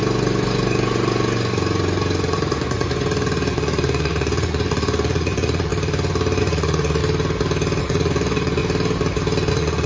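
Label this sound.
motorcycle engine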